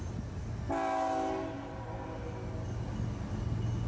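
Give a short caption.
A freight train rolling past with a steady rumble and wheel clatter.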